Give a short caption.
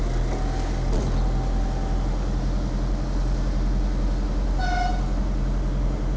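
Steady engine and road drone heard from inside a car driving slowly with the windows up.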